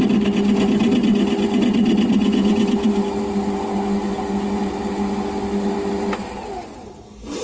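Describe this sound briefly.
Metal lathe running with a steady motor hum while a cutting tool, fed by hand, takes a light cut across a shoulder of a cast cylinder.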